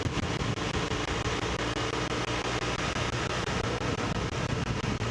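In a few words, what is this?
motorcycle engine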